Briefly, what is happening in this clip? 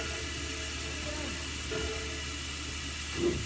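Steam locomotive standing under steam, hissing steadily as steam escapes.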